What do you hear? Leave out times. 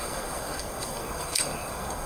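Sharp clicks and knocks from fishing tackle and kayak handling.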